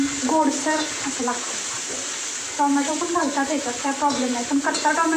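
Chopped green chillies and greens frying in a steel kadhai on a gas flame, sizzling steadily, while a perforated steel ladle stirs and scrapes through them against the pan.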